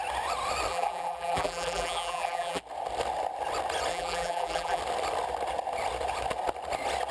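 Onboard sound of a Losi radio-controlled buggy lapping a dirt track: its motor and gears whine, rising and falling in pitch with the throttle, over a steady rumble from the chassis and tyres. The sound drops out briefly about two and a half seconds in.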